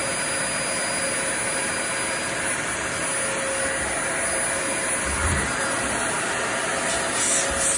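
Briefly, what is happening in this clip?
Dyson DC40 upright vacuum cleaner switched on as a test after a brush bar repair, its motor running loudly and steadily at full suction.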